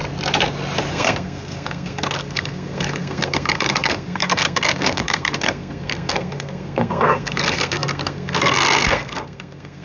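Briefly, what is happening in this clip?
Toy packaging and a plastic figure being handled: many quick clicks and crinkles.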